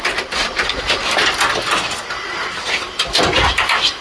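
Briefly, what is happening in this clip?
A person shifting about on a rocky mine floor: irregular light scuffs, clicks and knocks.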